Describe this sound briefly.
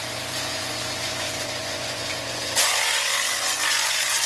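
Morbark Beever M8D disc brush chipper running and chipping brush and branches: a steady drone from the engine and spinning chipping disc under a constant noisy crackle of wood being cut.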